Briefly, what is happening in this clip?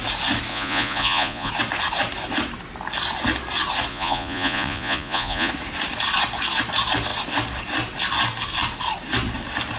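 Close-miked chewing of a mouthful of shaved ice.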